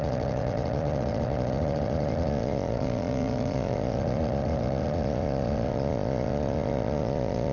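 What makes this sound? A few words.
outboard motor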